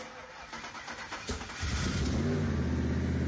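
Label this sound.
truck engine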